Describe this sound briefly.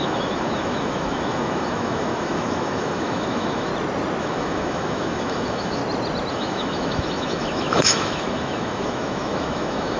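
Golf driver striking the ball off the tee.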